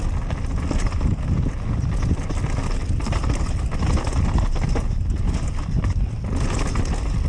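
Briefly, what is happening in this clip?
Mountain bike descending a loose, stony dirt trail at speed: tyres crunching over gravel and the bike rattling and clattering, with heavy wind rumble on the microphone.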